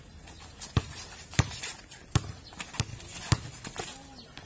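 Basketball dribbled on a concrete court: about eight sharp bounces at an uneven pace, roughly one every half second to a second.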